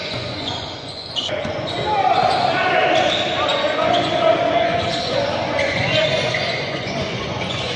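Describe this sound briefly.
A basketball game in a gymnasium: a ball bouncing on the hardwood court amid the voices and shouts of players and spectators, all echoing in the hall.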